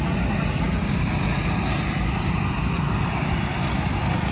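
Steady low rumbling noise with no distinct events, flickering unevenly.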